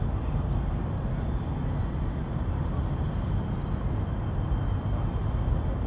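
Steady outdoor city ambience: a low rumble with a thin, steady high-pitched tone running over it.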